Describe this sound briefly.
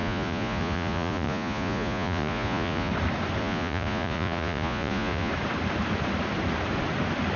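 Mountain stream rushing over boulders in small cascades.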